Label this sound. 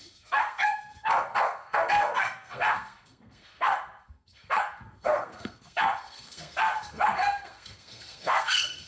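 dog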